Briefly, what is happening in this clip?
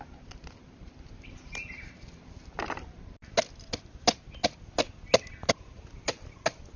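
A cabbage being chopped with the rim of a steel tumbler on a plastic tray.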